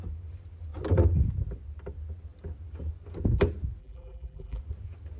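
Plastic wire-harness connectors being handled and pushed into their sockets on a refrigerator fan assembly: small ticks and rustling, a louder knock about a second in and a sharp click about three and a half seconds in.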